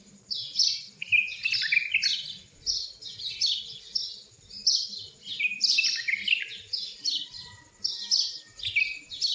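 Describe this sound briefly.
Chicken breast pieces frying in melted butter in a nonstick pan: a faint, rapid, irregular high-pitched sizzling crackle.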